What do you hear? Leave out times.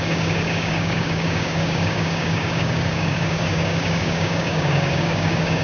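Heavy truck engine idling steadily over the continuous rush of water jetting from a sheared fire hydrant.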